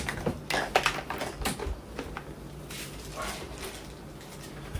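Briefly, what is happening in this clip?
Handling sounds from a blender's plastic motor base as it is turned over and set down on a table.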